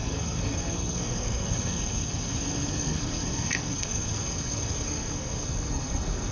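Steady high-pitched insect chirring from the surrounding trees and grass over a low outdoor rumble, with one sharp click about three and a half seconds in.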